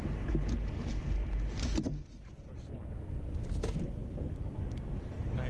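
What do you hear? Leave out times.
Wind rumbling on an action camera's microphone, with a few short handling knocks.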